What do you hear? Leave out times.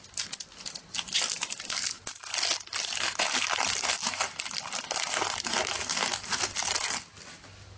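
A Match Attax trading-card pack's foil wrapper being crinkled and torn open by hand.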